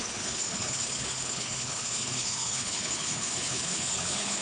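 A John Deere light super stock pulling tractor's turbocharged engine running flat out under load as it drags the sled, loud and steady. A high whistle climbs slightly, is held, and stops near the end.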